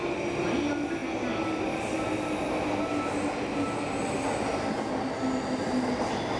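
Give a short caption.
E233-1000 series electric commuter train braking into a platform.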